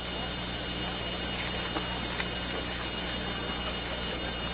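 Steady low electrical hum under an even hiss, with a couple of faint ticks, and no other clear sound.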